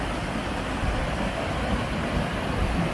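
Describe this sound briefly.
Steady rush of flowing spring water.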